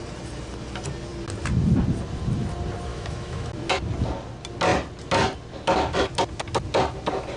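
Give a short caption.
Chisel paring and scraping into a timber beam by hand.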